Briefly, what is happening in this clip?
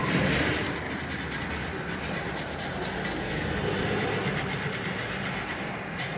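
Toothbrush bristles scrubbing old thermal paste off a graphics card's GPU die and circuit board.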